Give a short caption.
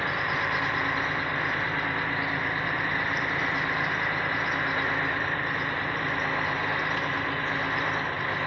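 Heavy truck's diesel engine running steadily at low revs, heard from inside the cab as the truck moves slowly.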